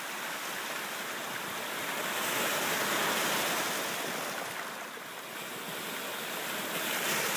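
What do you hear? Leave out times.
Waves breaking in rough water.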